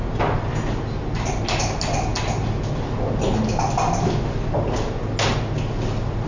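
Scattered light clicks and knocks, the sharpest right at the start and about five seconds in, over a steady low hum.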